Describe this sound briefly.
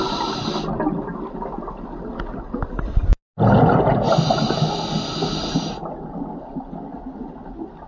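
Scuba diver breathing through a regulator underwater: several short hissing inhalations alternate with longer gurgling rushes of exhaled bubbles.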